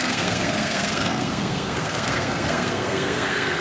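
KAI CC 201 diesel-electric locomotive running as it approaches along the track, a steady loud engine and rail noise. A faint high tone slides slightly downward near the end.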